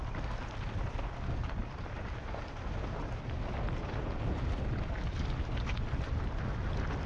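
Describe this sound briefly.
Mountain bike descending fast over rough, rocky trail: tyres rolling and crunching over rock and dirt, with the bike rattling and knocking over the bumps, under steady wind rush on the camera microphone.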